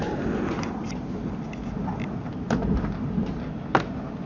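Thunderstorm ambience: a steady low rumble with several sharp clicks scattered through it, the loudest near the end.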